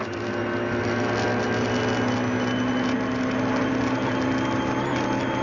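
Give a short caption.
BMW rally car's engine heard from inside the cabin, accelerating hard out of a slow corner through the gears.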